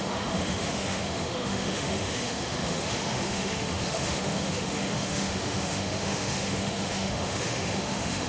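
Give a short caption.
Steady noise of an automatic packing line running: a bucket-elevator conveyor feeding a rotary pouch packing and sealing machine.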